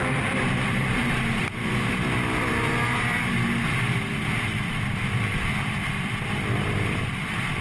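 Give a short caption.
Motorcycle engine running under way, its pitch rising and falling with the throttle, over a steady rush of noise.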